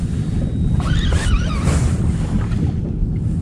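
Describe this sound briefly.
Steady low hum of the boat's motor idling, with wind and water, while a spinning reel is cranked in short spells that each give a brief wavering whir.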